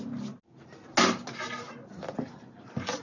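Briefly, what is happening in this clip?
Sharp clicks and knocks of a screwdriver, a wooden stock and a plastic pipe being worked and handled on a hard worktable.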